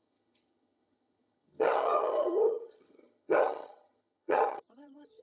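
A dog barks loudly three times: a long first bark about one and a half seconds in, then two short ones a second apart. A brief wavering whine follows.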